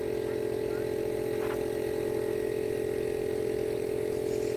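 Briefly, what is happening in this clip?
Two small air compressors running with a steady, even hum.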